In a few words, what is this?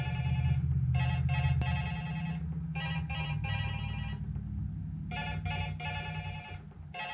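phone ringtone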